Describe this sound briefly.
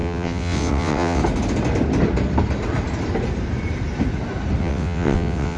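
Freight train's container flat wagons rolling past at close range: a steady rumble of wheels on rail with scattered clicks over the joints.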